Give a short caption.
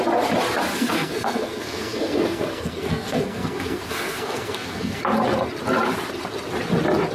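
Yufka dough being rolled out with long, thin wooden rolling pins (oklava) on low wooden boards: a run of rolling and rubbing, with wooden knocks.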